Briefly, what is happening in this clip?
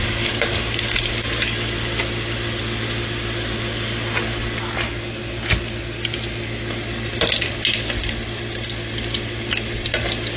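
Flaming hot Cheeto-coated corn dogs deep-frying in oil in a stainless steel pot: a steady sizzle.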